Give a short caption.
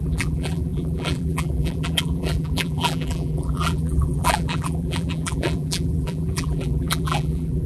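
Close-up chewing and crunching of crispy deep-fried pork knuckle (crispy pata), with many short crisp crackles all the way through, over a steady low hum.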